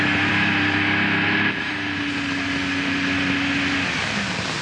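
Engines of heavy earthmoving machinery at a bauxite mine, a front-end loader and haul trucks, running steadily, with a sudden change in the sound a little under two seconds in and the pitch sagging slightly near the end.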